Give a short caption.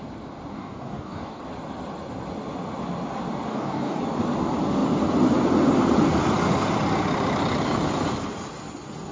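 Czech Railways Class 814/914 Regionova diesel railcar arriving at a halt.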